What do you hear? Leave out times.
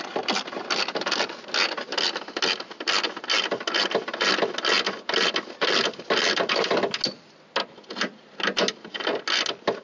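Ratchet wrench clicking in quick, repeated back-and-forth strokes as a 10 mm socket drives in the cooling-fan mounting screws.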